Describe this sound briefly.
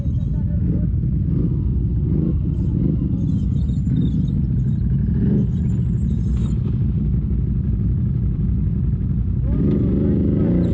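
Quad ATV engines running steadily.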